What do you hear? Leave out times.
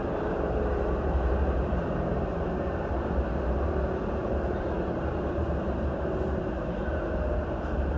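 Dubai Metro train running between stations, heard from inside the car: a steady rumble of wheels and running gear with a motor whine that slowly falls in pitch.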